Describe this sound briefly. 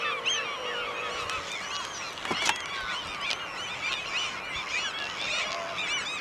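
A huge flock of gulls calling all at once, a dense din of overlapping cries from birds massed to feed on a hooligan (eulachon) run.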